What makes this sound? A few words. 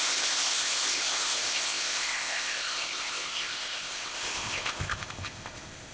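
sizzling pan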